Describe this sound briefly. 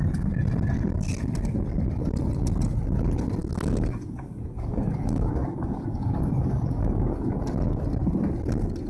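A car driving on a rough dirt road, heard from inside the cabin: the engine and tyres rumble on the unpaved surface, with frequent small knocks and rattles from the bumps.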